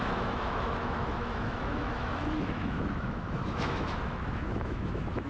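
Car driving at highway speed, heard from the moving car: steady road noise, a low rumble with an even hiss over it.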